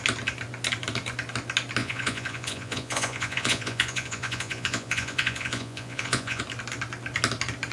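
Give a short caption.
Fast, continuous typing on a wooden-cased TADA68 mechanical keyboard with lubed Gateron Ink Black linear switches on a steel plate, a dense run of key strokes, picked up by the camera's own microphone.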